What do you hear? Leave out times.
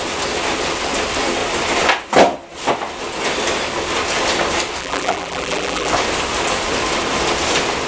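Steady rain falling throughout.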